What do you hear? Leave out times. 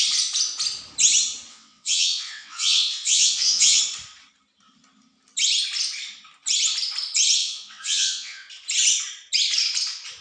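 Small pet parrots (budgerigars and peach-faced lovebirds) giving harsh, rapid squawking calls, in runs of short, loud, high calls broken by brief pauses.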